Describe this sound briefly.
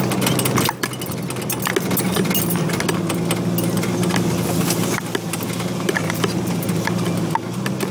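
Off-road vehicle engine running while driving over a rough dirt trail, with sharp knocks and rattles scattered throughout from jolting over bumps.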